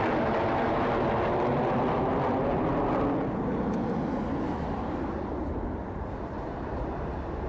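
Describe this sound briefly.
Formation of Su-25SM attack jets flying low overhead: a loud, rushing jet roar that swells as they pass, with a sweeping, phasing whoosh at its peak.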